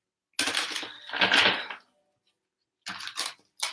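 Tarot cards being shuffled by hand: a papery shuffling stretch of about a second, then a pause, then a few quick sharp card snaps near the end.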